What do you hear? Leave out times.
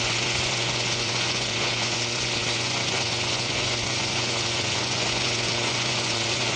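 Battery-powered Husqvarna 325iLK string trimmer running steadily at full speed with .080 square trimmer line, edging grass along a concrete curb: a constant motor hum under the hiss of the spinning line cutting grass and striking the concrete edge.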